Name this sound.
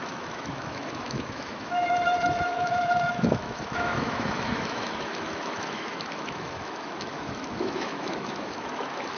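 vehicle horn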